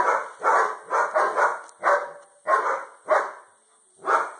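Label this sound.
dog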